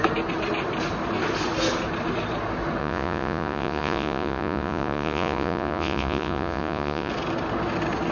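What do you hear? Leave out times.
Steady low room hum, with a few faint taps and scratches of a Posca paint marker being dabbed and drawn on paper.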